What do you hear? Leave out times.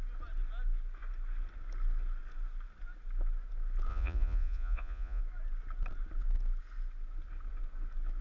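Raft paddles dipping and splashing in river water, with water lapping against the raft and wind rumbling on the microphone.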